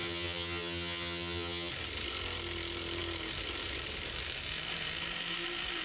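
Small nitro RC engine, the Traxxas engine with a custom liquid-cooling head, being spun over by a handheld Du-Bro electric starter pressed onto its shaft: a steady mechanical whine whose pitch shifts a little past halfway.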